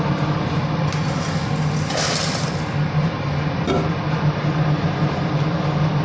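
Roasted dry red chillies tipped from a nonstick kadai into a steel bowl: a brief rustle about one and a half seconds in, then a sharp clink of the spatula against the steel bowl about three and a half seconds in, over a steady low hum.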